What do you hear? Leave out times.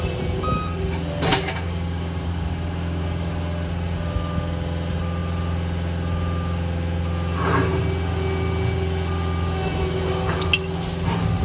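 Diesel engine of a CAT skid steer loader running steadily.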